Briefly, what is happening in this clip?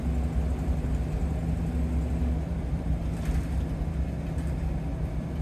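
Scania L94UB Wright Solar bus's diesel engine running steadily, heard from on board as a continuous low drone, with a few brief clicks or rattles.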